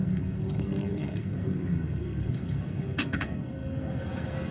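Metal camping kettle set down on the pot supports of a portable gas stove, a single sharp clink about three seconds in, over a steady low rumble.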